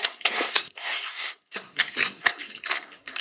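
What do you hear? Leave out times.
Close-miked eating of bibimbap: a fast, irregular run of wet chewing and smacking mouth noises.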